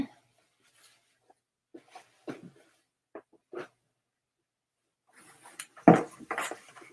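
A woman coughing and clearing her throat: two short coughs about a second apart at the start, then more near the end, with soft rustling of clothing being handled in between.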